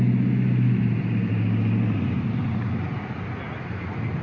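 A motor vehicle engine running with a steady low hum that fades away over the second and third seconds, with indistinct voices in the background.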